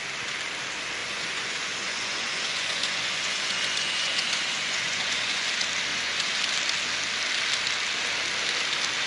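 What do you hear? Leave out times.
N scale model coal train rolling past close by.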